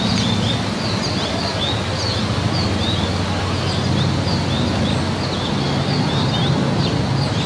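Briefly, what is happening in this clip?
Outdoor garden ambience: small birds chirping in quick, high, scattered calls over a steady low background rumble.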